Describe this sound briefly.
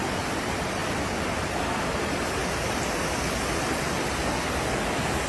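Steady sizzling and bubbling from a huge cauldron of plov cooking over the fire.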